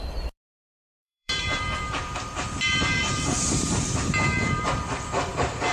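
A few faint bird chirps, a second of silence, then a steam train: its whistle blows twice with a hiss of steam, and it ends in a fast rhythmic chuffing and clatter of about five beats a second.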